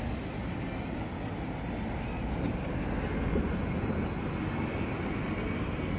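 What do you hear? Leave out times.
City bus driving past.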